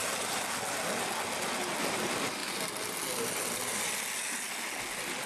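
Tinplate O gauge model trains running on metal track, a steady mechanical whirr and rattle. Crowd chatter runs underneath.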